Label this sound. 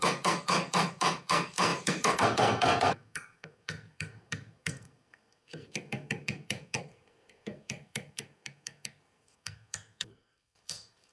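hammer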